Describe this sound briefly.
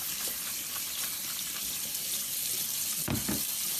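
Cold water running from a kitchen tap onto blanched omena anchovies in a plastic colander in a stainless steel sink.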